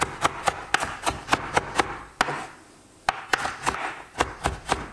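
Kitchen knife chopping fresh parsley on a wooden cutting board: quick, even knife strikes about four a second, with a short pause a little past halfway.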